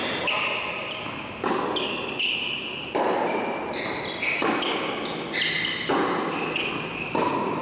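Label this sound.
tennis ball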